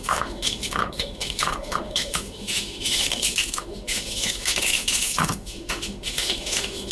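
Paper muffin liners rustling and crinkling as they are peeled from a stack and pressed one by one into the cups of a metal muffin tin, with small taps against the tin. The crackling is busiest around the middle.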